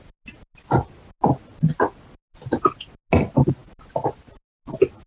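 Computer keyboard keys clicking in uneven runs, about three clicks a second, some in quick pairs or triples.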